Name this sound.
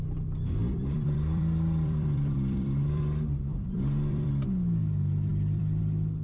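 car engine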